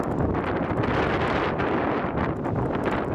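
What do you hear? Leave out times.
Wind buffeting the camera's built-in microphone, a steady rumbling rush that swells and eases, with the wash of small waves breaking on the beach underneath.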